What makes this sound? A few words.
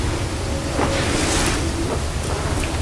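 animal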